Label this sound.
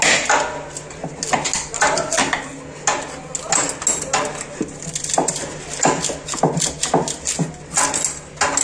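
pipe handling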